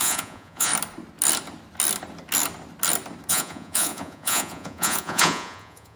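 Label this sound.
ratchet wrench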